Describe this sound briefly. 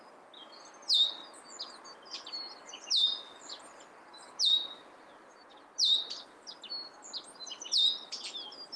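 Male russet sparrow singing.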